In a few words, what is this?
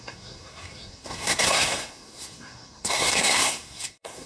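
scraping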